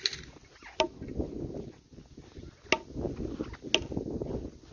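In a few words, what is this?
ice chopping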